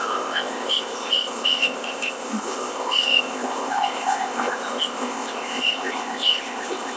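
Honeybees buzzing faintly around a frame lifted out of an open hive box: a steady hum with short, higher notes here and there.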